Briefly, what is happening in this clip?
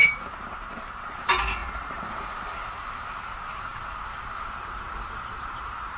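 Rounds of gözleme dough frying in a pot of hot oil with a faint steady sizzle.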